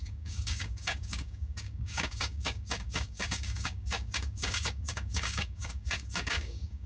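A tarot deck being shuffled by hand: a quick run of light card flicks and slaps that stops about six and a half seconds in, then one more single card sound near the end as a card is pulled from the deck.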